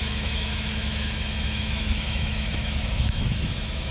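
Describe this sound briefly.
Heavy tow truck's diesel engine running steadily.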